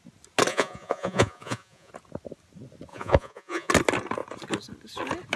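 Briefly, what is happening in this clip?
Handling noise from packing an old Polaroid camera and its parts into a leather carrying case: irregular knocks, clicks and rustling.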